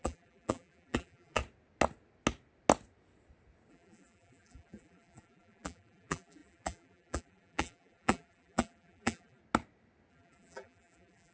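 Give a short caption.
Small hatchet chopping a green-wood spoon blank held upright on a wooden block, roughing out the spoon's shape.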